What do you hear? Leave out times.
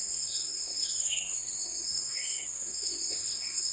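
Insects shrilling steadily at two high pitches.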